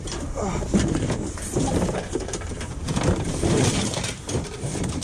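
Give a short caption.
Trash being rummaged through in a dumpster: cardboard boxes and plastic bags rustling and scraping, with repeated knocks and clatter as items are pulled out and moved.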